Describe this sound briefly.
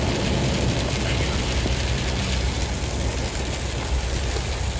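Steady in-cab driving noise of a truck on a wet highway in rain: a low engine and tyre rumble under the hiss of rain and road spray.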